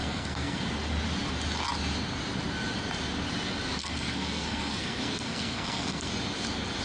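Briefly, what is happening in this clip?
Scattered small clicks and crackles as a latex rubber dam is stretched over the teeth and worked between them by gloved fingers, over a steady low hum.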